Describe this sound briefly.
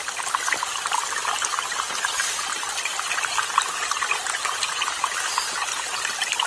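Running water trickling and splashing steadily, a continuous babble.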